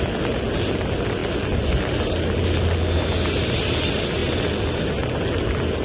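Steady rush of wind and rain on the microphone, an even noise without any distinct events.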